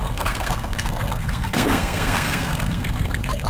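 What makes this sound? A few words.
water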